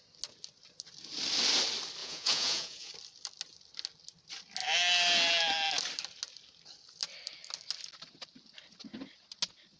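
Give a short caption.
A twig and brushwood fire crackles under a clay bread oven, with scattered sharp pops.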